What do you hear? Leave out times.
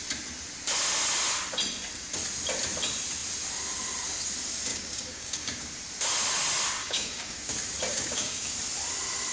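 Shock tube coiling machine running through its winding cycle.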